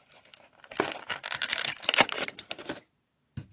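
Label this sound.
plastic packaging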